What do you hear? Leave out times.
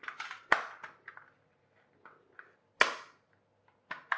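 Hard plastic toy boat parts clicking and snapping as the plastic tube is pressed back onto the hull.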